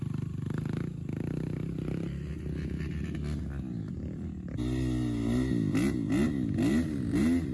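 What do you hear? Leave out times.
Dirt bike engines running.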